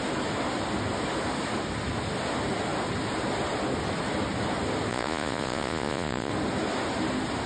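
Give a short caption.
F/A-18 Super Hornet twin jet engines running at high power on a carrier deck as jets are readied on the catapult and launched.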